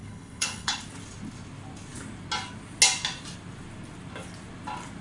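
Wooden spatula stirring chicken wings and papaya chunks in a stainless steel pot, knocking and scraping against the pot about six times; the loudest knock comes about three seconds in.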